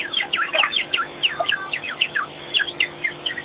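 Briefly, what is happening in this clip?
African wild dogs twittering.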